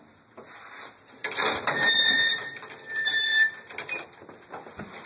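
The doors of a vintage Otis cage elevator being worked: two bursts of metal scraping and rattling with a high squeal, about one and a half and three seconds in.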